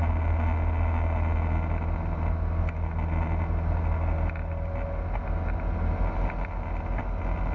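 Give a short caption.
Pipistrel Virus light aircraft's piston engine and propeller running with a steady drone.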